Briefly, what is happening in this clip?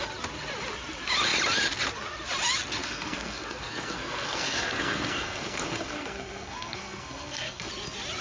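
Electric motors and drivetrains of RC rock crawlers whining, the pitch wavering up and down with the throttle as they climb over rock.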